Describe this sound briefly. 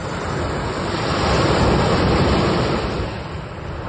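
Small waves breaking and washing up a sandy beach.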